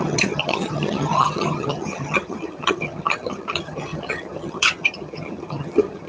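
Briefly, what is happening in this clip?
Close-miked chewing and wet mouth clicks of a person eating chicken tenders and macaroni, with irregular smacks throughout.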